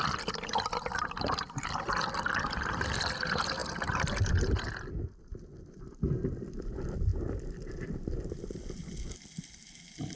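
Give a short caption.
Underwater sound muffled by a GoPro housing.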